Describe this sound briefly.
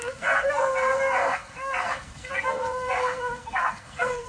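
A pack of rabbit-hunting beagles baying together in the brush, many voices overlapping in a continuous chorus: hounds giving voice on a rabbit.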